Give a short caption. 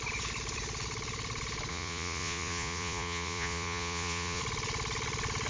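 Small motor in a miniature model diesel engine running steadily, driving a belt to a toy sugarcane roller press, with a few faint clicks.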